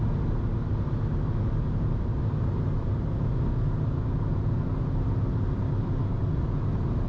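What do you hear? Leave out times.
Volkswagen T5 Transporter's 1.9 TDI four-cylinder diesel (84 PS) running steadily at high autobahn speed, around 160 km/h near its top speed, heard from inside the cabin. Its steady engine drone blends with road and wind noise.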